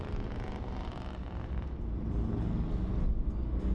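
Engines of cruising motorcycles and cars running at low speed as they pass by, a steady mix of traffic sound.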